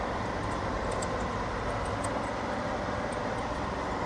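Steady fan-like rushing noise, with a few faint light ticks.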